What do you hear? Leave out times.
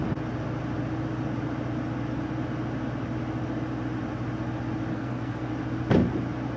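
Steady low hum of an idling vehicle engine over a constant outdoor hiss.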